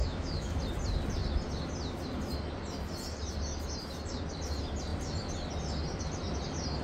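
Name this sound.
birds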